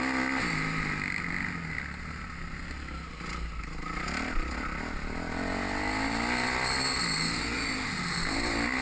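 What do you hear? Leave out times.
Kawasaki KX250F motocross bike's four-stroke single-cylinder engine being ridden hard round a dirt track, revving up and dropping back again and again as the throttle is worked through the corners and gears.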